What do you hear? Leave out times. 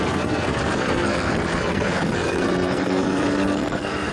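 Kawasaki air-cooled Z1000's inline-four engine running while the bike is ridden, under heavy wind rush on the handlebar-mounted microphone. The engine note climbs in pitch in a few short stretches of acceleration.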